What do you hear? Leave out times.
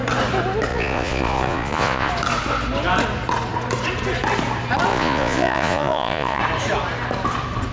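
Pickleball paddles striking plastic balls: irregular sharp pops from the near court's rally and from neighbouring courts, with ball bounces on the court floor, over a background of voices chattering in a large hall.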